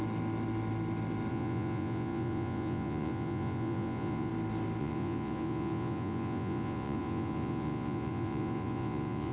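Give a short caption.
Boeing 767 turbofan engine heard from inside the cabin at climb power: a steady drone with several constant tones over a rushing noise of engine and airflow.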